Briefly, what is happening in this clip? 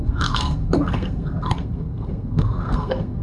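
A person chewing and crunching a mouthful of crispy fried food, with irregular crackling crunches and small mouth clicks.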